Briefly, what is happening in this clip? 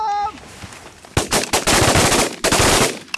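Canada geese honking.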